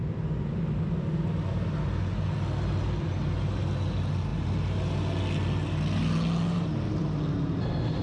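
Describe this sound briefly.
Dirt modified race car's GM 602 crate V8 engine running at a slow, even pace, its note rising and falling a little with the throttle.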